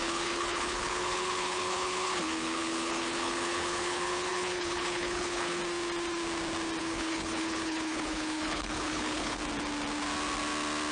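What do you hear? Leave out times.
A 300 Supersport-class racing motorcycle's engine at high revs under hard throttle, with wind noise over the microphone.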